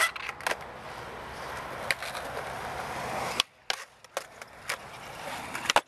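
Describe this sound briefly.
Skateboard wheels rolling on smooth concrete, a steady rumble broken by several sharp clacks of the board striking the ground.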